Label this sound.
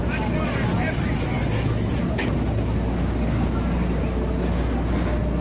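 carnival crowd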